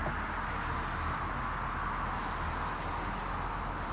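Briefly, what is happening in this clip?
Peterbilt 389X rotator tow truck's diesel engine running steadily, with traffic passing on the highway.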